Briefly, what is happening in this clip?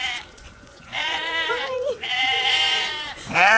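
Sheep bleating loudly and repeatedly, about ten calls one after another with short gaps between them, several voices overlapping at times.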